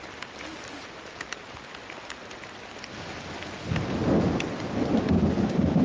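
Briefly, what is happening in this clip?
Heavy rain falling steadily, with scattered drops ticking.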